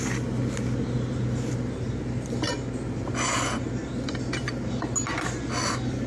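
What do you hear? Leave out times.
Scissors snipping the string ties of steamed pasteles and parchment paper rustling as they are unwrapped.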